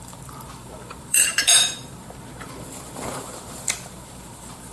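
Metal fork clinking against a ceramic bowl: two quick, sharp clinks with a short ring about one and a half seconds in, then a faint rustle of a paper napkin.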